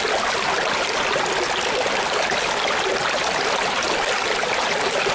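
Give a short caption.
Small mountain river running fast and shallow over stones and gravel: a steady rush of water, bright and hissy, with little deep rumble.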